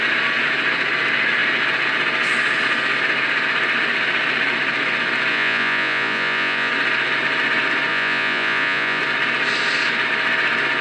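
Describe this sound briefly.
Miniature diesel locomotive sound from the sound decoder of an N-scale VIA Rail F40PH-2D model, played through its tiny speaker: a steady, tinny engine idle with no deep bass and a few fixed whining tones. Short hisses break in now and then.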